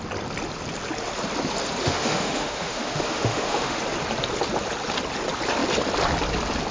Otranto LE, Italia - quiet water
Really close recording of the sea from the rocks. SETUP was: Rode NT5 stereopair in 180° configuration (really different sounding L-R) - Rode Blimp as wind protection on tripod - Sound Devices 302 - Fostex FR2LE.
Thanks for listening to Nature =)
GiGi d-.-b
Province of Lecce, Italy, 4 March